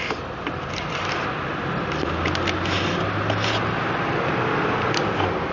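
Scraper tool rubbing aluminium foil tape down along an insulated panel seam to seal it: soft scraping and crinkling with scattered small ticks, and one sharp click about two seconds in.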